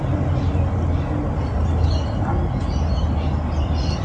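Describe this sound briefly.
Outdoor garden ambience: a steady low rumble with a few faint, short high chirps scattered through it.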